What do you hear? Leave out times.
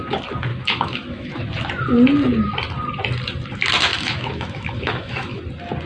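Close-up eating sounds as two people eat rice and side dishes by hand from paper food wrappers: chewing.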